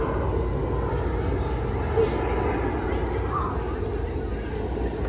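Steady low outdoor background rumble, with faint distant voices now and then.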